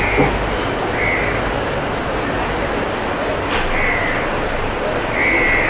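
Four short bird calls spaced a second or more apart, faint over a steady background hiss.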